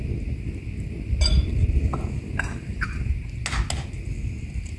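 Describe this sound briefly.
Bowls clinking and eggs being tapped and cracked on the rim of a glass mixing bowl.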